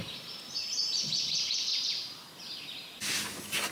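A songbird singing a quick run of repeated high chirps, with a single thump at the very start and a short rush of noise near the end.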